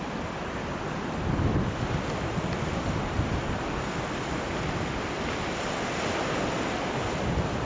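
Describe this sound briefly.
Surf and choppy sea washing steadily, with wind gusting across the microphone in low rumbles a few times.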